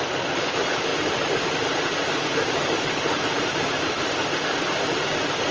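Steady, even hiss with no distinct tones or events.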